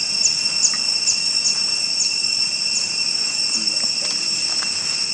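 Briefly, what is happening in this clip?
Steady, high-pitched insect chorus: a continuous shrill drone at two pitches, with faint scattered ticks in it.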